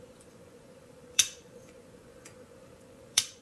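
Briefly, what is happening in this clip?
Old pull-type solenoid switch being energized again and again.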